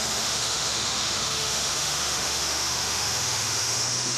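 Diesel tractor engines working hard under load, hauling a heavily loaded sugarcane trolley: a steady loud engine hum that rises slightly in pitch about three seconds in, over a hiss.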